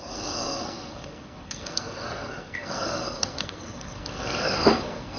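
A man breathing audibly through his nose, a slow breath every two to three seconds, with a few small clicks from handling a plastic pole-rig winder as fishing line is wound onto it.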